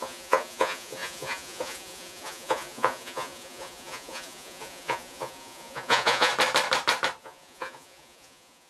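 A wooden spoon stirring and scraping fried rice in a nonstick frying pan, knocking against the pan at uneven intervals over a steady sizzle. About five and a half seconds in comes a quick run of rapid strokes, after which it goes quieter near the end.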